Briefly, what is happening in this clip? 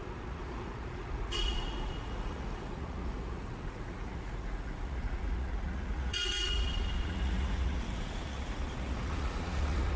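Street traffic.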